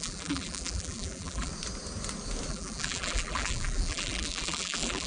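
Scattered faint crackles and rustling from a torch of damp coconut leaves being lit, not yet catching properly, with one louder snap about four and a half seconds in.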